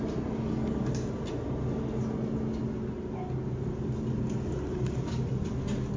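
Interior of an Alstom Metropolis metro car on Budapest line M4 at a station platform: a steady electric hum from the train's onboard equipment, with light clicks and rustles from passengers by the door.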